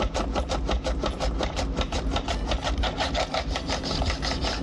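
A potato being sliced thin on a plastic mandoline slicer: quick, even back-and-forth scraping strokes, about four a second, stopping shortly before the end.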